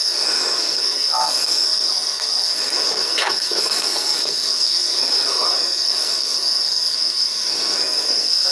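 A chorus of insects trilling steadily at a high pitch, with one sharp click about three seconds in.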